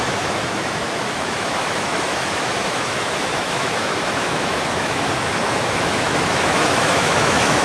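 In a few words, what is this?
ocean waves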